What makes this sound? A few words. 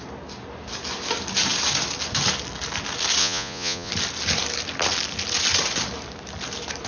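puppies playing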